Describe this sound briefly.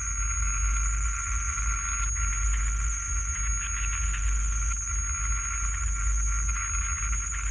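A steady noise drone.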